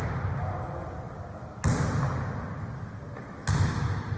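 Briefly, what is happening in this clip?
A football being kicked and bouncing off the hall floor during a rally: about five sharp hits, each echoing through the large hall.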